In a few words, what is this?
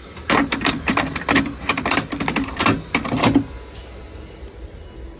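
cassette deck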